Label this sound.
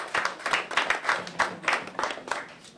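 applause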